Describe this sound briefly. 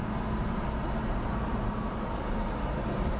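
Steady road and engine noise from inside a moving car, with a constant low rumble from tyres and engine and the wash of traffic around it.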